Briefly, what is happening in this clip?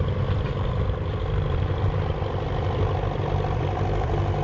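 Massey Ferguson 35 tractor engine running steadily under load, pulling a two-furrow plough through the field.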